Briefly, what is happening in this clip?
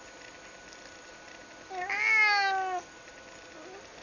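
A long-haired colourpoint cat meowing repeatedly.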